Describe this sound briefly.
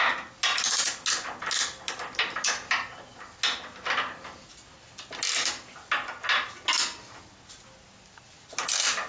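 Hand ratchet wrench clicking as the U-bolt nuts that hold the rear axle to the trailing arms are run down snug.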